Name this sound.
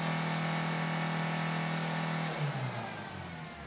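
car engine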